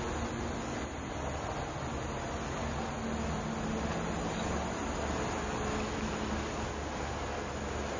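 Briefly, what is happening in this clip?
Steady high-pitched insect chorus with a low, steady rumble underneath.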